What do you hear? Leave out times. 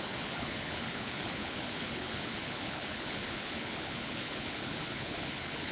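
Waterfall pouring down over rock.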